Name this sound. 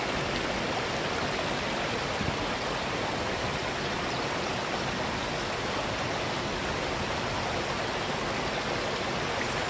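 river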